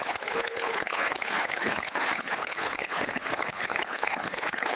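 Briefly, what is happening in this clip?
Audience applauding steadily: a long, unbroken round of clapping from a full hall.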